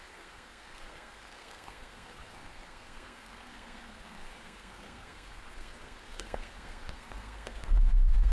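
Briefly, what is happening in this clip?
Creek water flowing, heard underwater.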